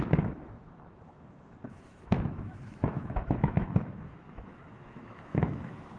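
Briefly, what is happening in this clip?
Fireworks salute: aerial shells bursting in irregular booms, some singly and some in quick clusters of pops.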